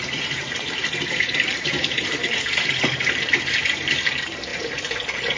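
Water trickling and splashing steadily at a twin-tub washing machine.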